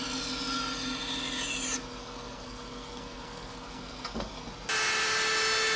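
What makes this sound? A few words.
band saw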